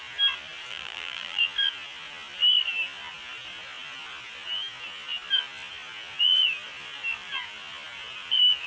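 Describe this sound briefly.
Bald eagles at the nest giving short, high chirping calls at irregular intervals over a steady hiss, slowed to quarter speed.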